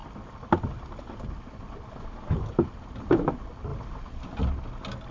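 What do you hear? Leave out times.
Low, uneven rumble of water and wind around a small drifting boat, with a series of sharp knocks and clatters from gear being handled on the deck.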